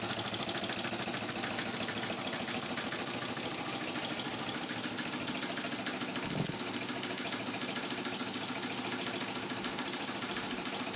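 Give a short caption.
Homemade two-cylinder Stirling engine running at speed, its rods and linkages clattering in a rapid, steady rhythm over the steady hiss of its gas burners.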